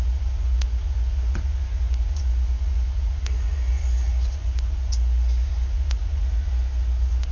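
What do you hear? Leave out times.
A steady low hum, unchanging throughout.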